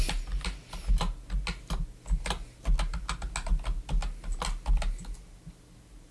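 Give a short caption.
Computer keyboard keys being typed in a quick run of clicks while a password is entered at a sudo prompt.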